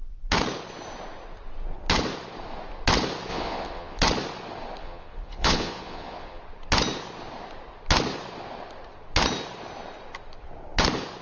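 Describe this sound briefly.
ATI Omni Hybrid AR-15 rifle fired semi-automatically.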